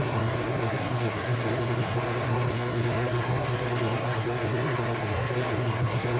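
Steady hum of a running motor: a low drone with a few faint steady tones above it, even throughout.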